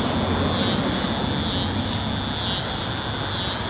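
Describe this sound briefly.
Neotibicen (dog-day) cicadas calling from the trees.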